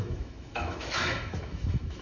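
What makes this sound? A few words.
machinery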